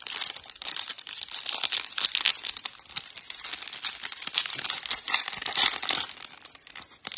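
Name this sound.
card pack wrapper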